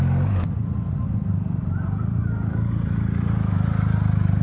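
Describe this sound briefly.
BMW R1250GS motorcycle's boxer-twin engine running, its pitch rising and falling a few times as it revs, in several short cuts.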